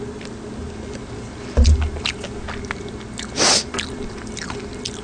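Close-miked mouth sounds of someone eating and drinking: soft chewing clicks, a dull thump about two seconds in, and a short breathy rush just before four seconds.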